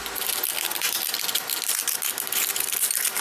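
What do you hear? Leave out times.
Crinkling and crackling of a plastic blister pack being cut open with scissors and handled.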